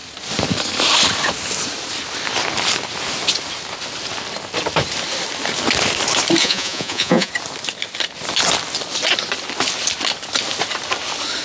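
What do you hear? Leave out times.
Folding camping chairs and table being unfolded and set up, their metal frames giving many irregular clicks, clinks and knocks.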